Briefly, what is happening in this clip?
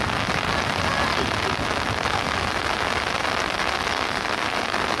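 Large jet airliner's engines running loud, a roar with a high whine of several steady tones.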